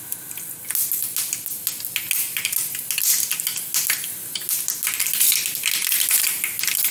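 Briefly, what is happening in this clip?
Mustard seeds popping in hot coconut oil in a small kadai.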